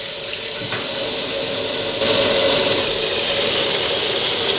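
Kitchen tap running into a stainless steel pot, the water splashing into it as the pot fills; it gets louder about two seconds in.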